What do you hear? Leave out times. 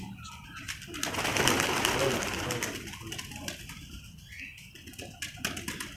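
Domestic pigeons cooing.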